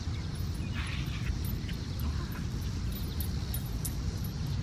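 Wind buffeting a microphone set low in the grass, a steady low rumble, with a few faint short high chirps about a second or two in.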